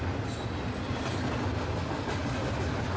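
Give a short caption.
Double-stack intermodal container train rolling past: a steady rumble of steel wheels on the rails, with repeated clicks as the wheels cross rail joints.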